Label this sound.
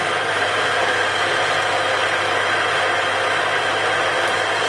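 lathe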